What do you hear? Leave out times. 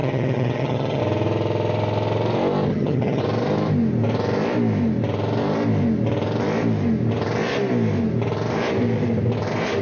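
Honda GTR race bike's single-cylinder engine idling steadily.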